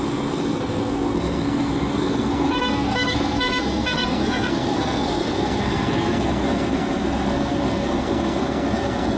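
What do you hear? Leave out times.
Diesel engines of an asphalt paver and the tipper truck feeding it running steadily.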